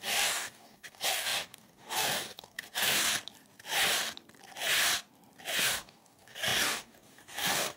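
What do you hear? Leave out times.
Giant meringue cookie being nibbled close to the microphone.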